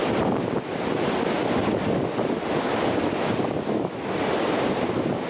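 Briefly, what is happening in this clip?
Ocean surf breaking at the shoreline: a continuous rushing wash of foam and water over sand that swells and eases as the waves come in.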